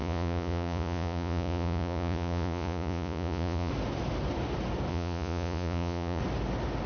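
Steady drone inside a semi-truck's cab at highway speed in heavy rain: the engine's low rumble mixed with the hiss of tyres on the flooded road and rain on the truck.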